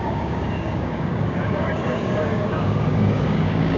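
Street traffic: car and bus engines running in a steady rumble, with one engine growing louder toward the end. Faint voices of people are mixed in.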